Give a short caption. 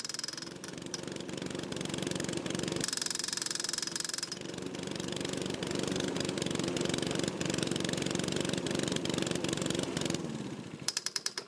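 Stiga lawn mower's SV150 petrol engine running loudly while oxygen is fed into its intake through a tube to lean the mixture.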